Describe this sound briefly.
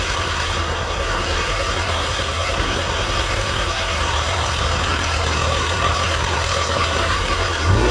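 Diesel engine of a CAT tracked skid steer running at idle.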